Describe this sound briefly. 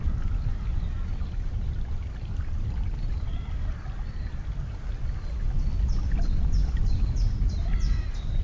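Shallow stream trickling over gravel under a steady low rumble.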